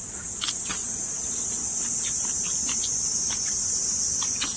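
Steady, high-pitched buzzing chorus of summer insects, with a few faint short clicks scattered through it.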